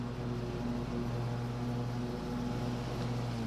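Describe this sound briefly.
Petrol lawn mower engine running steadily while mowing.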